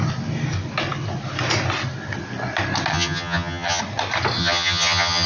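Plastic clicks and rattling of an electrical plug being handled and pushed into a power strip, then, about four and a half seconds in, a refrigerator compressor starts and hums steadily. The compressor is being run directly through an alligator-clip jumper in place of its start relay, to test it.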